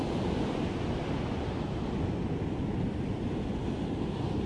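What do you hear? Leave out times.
Strong ocean surf: waves breaking and foaming water rushing up and draining back over the sand close by, a continuous loud wash of noise.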